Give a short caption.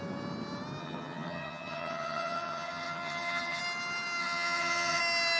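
Radio-controlled Mini Metal F-15K model jet flying overhead, its motor giving a steady high whine with many overtones.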